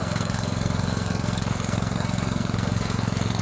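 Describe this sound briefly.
Yanmar AP4 walk-behind rice transplanter's engine running steadily while the machine plants seedlings.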